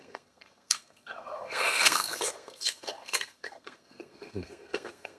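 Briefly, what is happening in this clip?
Close-up crunchy bites and chewing of raw green mango: crisp crunching chews throughout.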